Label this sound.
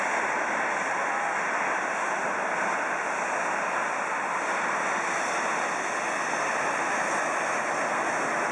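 jet engine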